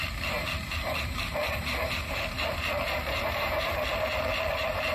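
Battery-powered Talking James toy engine's small motor and gears running, a steady whir with a fast, even clicking.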